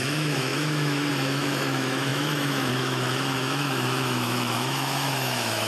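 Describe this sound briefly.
Turbocharged diesel pulling tractor running hard under the load of the sled.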